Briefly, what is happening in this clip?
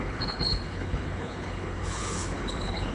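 NJ Transit commuter train with Comet V coaches approaching and running past.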